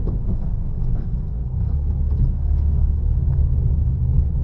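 Electrofishing boat's motor running with a steady low drone, a faint high whine and light ticking above it.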